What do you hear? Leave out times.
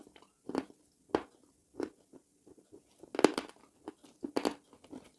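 Close-miked biting and chewing of dry mountain clay chunks.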